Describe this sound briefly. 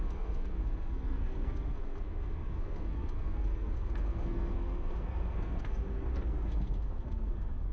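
Mercedes G-Class accelerating along a concrete runway: the engine pulls under load over a heavy, steady low rumble of tyres and wind.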